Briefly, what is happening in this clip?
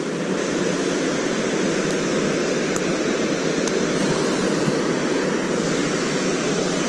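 Steady rushing of water pouring through a spillway, an even, unbroken roar.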